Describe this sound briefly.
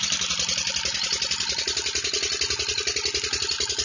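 Single-cylinder diesel 'Peter' engine running steadily at a tubewell, pumping water that gushes out of the outlet into a concrete channel.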